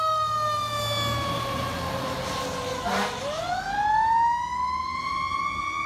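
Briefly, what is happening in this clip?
E-One fire engine responding under siren.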